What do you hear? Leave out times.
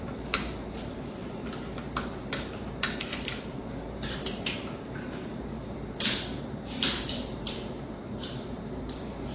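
Scattered small clicks and taps of hands working on the plastic and metal parts of an opened laptop.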